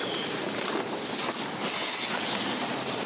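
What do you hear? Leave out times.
Paper and plastic bags rustling and crinkling as food scraps are shaken out into a plastic compost bin, with scattered knocks and clicks.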